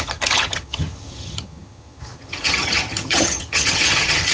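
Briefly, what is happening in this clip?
Small clear plastic zip bags of game pieces crinkling and rustling as they are handled.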